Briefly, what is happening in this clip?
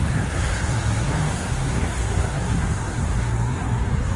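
Steady city street traffic noise: a continuous low rumble of road vehicles and engines.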